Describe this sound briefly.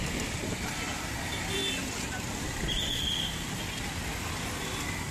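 Busy road traffic: the engines of auto-rickshaws and other vehicles run steadily, with short, high vehicle-horn toots sounding several times, and people talking in the street.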